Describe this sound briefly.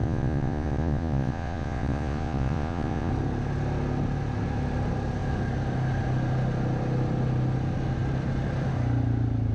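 ATV engine running steadily at trail-riding speed.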